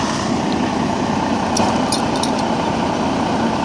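Steady running of an idling truck engine, with a few faint light clicks in the middle.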